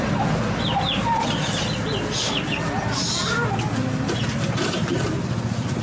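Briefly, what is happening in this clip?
Chickens clucking, with many short high chirps scattered throughout.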